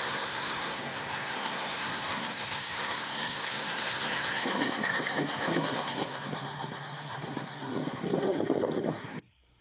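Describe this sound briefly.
A 1978 Chevy Nova's 305 V8 running as the car drives off, with a steady rush of noise over the engine.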